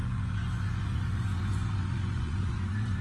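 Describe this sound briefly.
An engine running steadily at low pitch, an even hum with a fast pulse.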